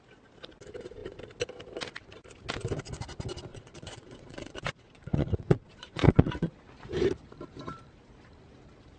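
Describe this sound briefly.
Metal parts of a rusty cast-iron coffee grinder being handled during disassembly: scattered clinks, knocks and scraping of iron parts against each other and the bench.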